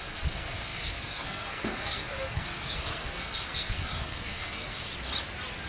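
Outdoor ambience: scattered faint bird chirps over an uneven low rumble on the microphone.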